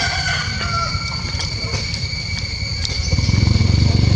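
Steady high insect drone made of two even, unbroken tones, as of cicadas or crickets chirring in the trees. From about three seconds in, a low rumble on the microphone grows louder.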